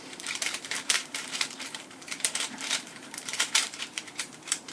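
Rubik's cube being scrambled by hand: quick, irregular clicking and clacking of its plastic layers as they are twisted, several turns a second.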